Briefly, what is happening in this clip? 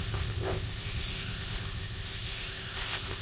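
Steady high-pitched insect chorus droning throughout.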